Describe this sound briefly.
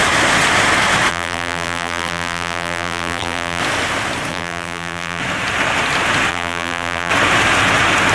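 Heavy rain pouring onto a flooded street.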